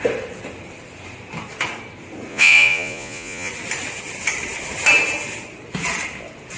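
Stainless steel sieve knocking and clinking against a steel plate while ground spice powder is sifted: scattered metal taps, the loudest a short ringing clang nearly two and a half seconds in.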